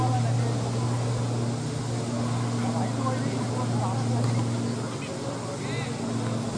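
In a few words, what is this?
engine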